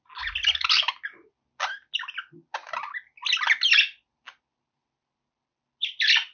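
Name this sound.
budgerigar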